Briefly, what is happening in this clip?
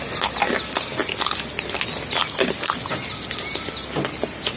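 Chewing and lip-smacking of a person eating pumpkin by hand: a quiet, irregular string of small wet clicks.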